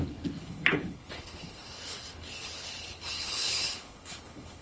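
Bumper pool balls clicking together on the table: a sharp click about a second in, after the tail of a knock at the start. A faint, breathy hiss follows a little past the middle.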